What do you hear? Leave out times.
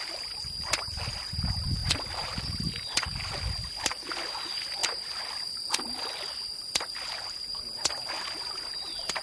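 Pond water splashing and sloshing around a person wading waist-deep and flicking a fishing rod, with irregular splashes and drips.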